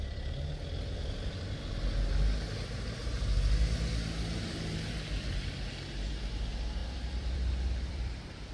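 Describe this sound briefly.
Car traffic passing on a wet road.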